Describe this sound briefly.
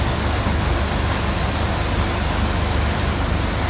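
Steady rushing hiss over a low rumble: a spray gun's compressed air and the spray booth's ventilation, running evenly.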